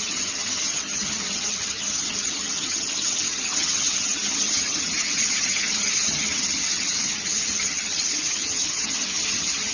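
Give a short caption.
Fish pieces sizzling in hot oil in a frying pan: a loud, steady, even hiss.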